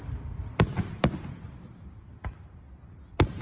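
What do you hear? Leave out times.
Aerial firework shells bursting: about a dozen sharp booms at uneven intervals, each trailing off in an echo, with a low rumble underneath.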